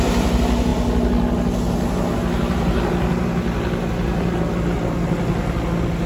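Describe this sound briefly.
An engine running steadily.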